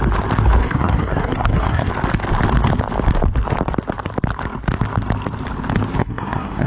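Waterfall water pouring and splashing directly onto the camera: a dense, steady rush with a heavy low rumble and many sharp spatters as the water hits the microphone.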